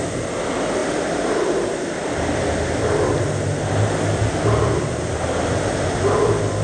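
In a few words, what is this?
rowing machine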